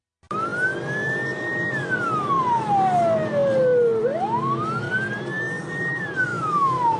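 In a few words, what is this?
siren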